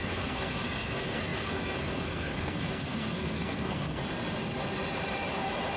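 Freight cars of a long freight train rolling past close by: steel wheels running on the rails in a steady, loud rumble, with a few faint steady high tones over it.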